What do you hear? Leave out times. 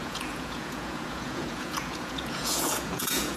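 Close-up mouth sounds of a person eating rice noodles: soft chewing.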